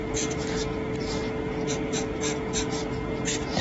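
Black Sharpie marker drawing short strokes on paper: a faint series of quick scratches, a few a second.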